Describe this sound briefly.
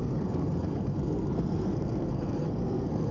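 Steady, loud jet engine and airflow noise heard inside the cabin of a Boeing 757 airliner in flight.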